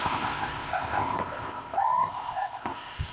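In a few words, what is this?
snow tube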